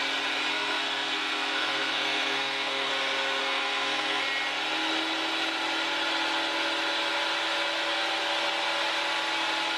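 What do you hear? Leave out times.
Güde GADH 200 planer-thicknesser, a 1250 W motor driving a two-knife cutterhead, running steadily while planing a board fed through in thickness mode. Its pitch steps up and down a few times as the load of the cut changes.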